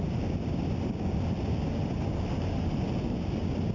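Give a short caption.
Helicopter in flight: loud, steady rotor and engine noise with an unbroken low drone.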